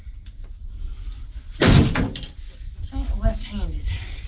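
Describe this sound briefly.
Sledgehammer blows striking a carpeted bed frame to break it apart: four heavy thuds, each with a short ringing tail, and a lighter knock later.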